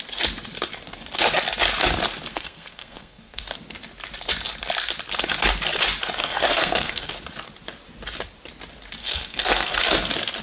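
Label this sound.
card pack wrapper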